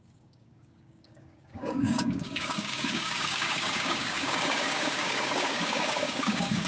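Kohler Gleam low-flow toilet flushing: after a couple of quiet seconds the flush starts suddenly, and water rushes through the bowl and down the drain, easing off near the end.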